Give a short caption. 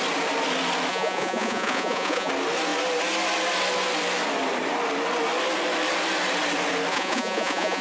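Winged 410 sprint cars racing on a dirt oval, their engines running hard. The engine pitch rises and falls as the cars go round the track.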